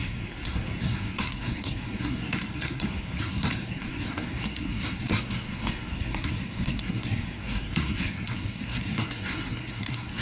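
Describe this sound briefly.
Double-pointed knitting needles clicking and tapping against each other as stitches are knit in the round.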